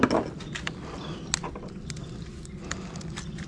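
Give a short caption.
Crackling and clicking of bone and cartilage as a large sheepshead's head is twisted and pried loose by gloved hands, working the head bone out of its socket.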